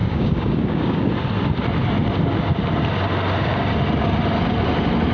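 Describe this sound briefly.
Steady running noise of a vehicle driving on a wet road: engine hum with tyre and wind noise.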